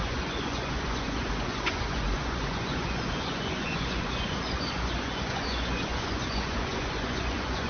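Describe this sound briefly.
Steady riverside ambience.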